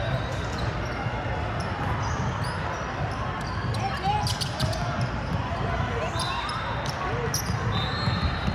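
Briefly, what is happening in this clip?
Basketball game sounds on a hardwood court in a large gym: a ball bouncing with many short knocks, over a constant background of player and spectator voices, with a few brief high tones now and then.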